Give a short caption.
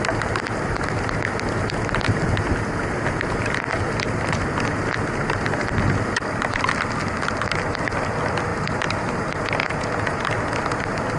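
Rain falling on orange trees and flooded ground: a steady wash of noise dotted with many small drop ticks.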